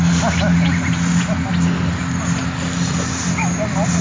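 An engine running steadily with a low hum, with a few short animal calls near the start.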